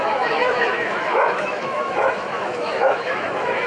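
A dog barking three times, short single barks a little under a second apart, over background voices.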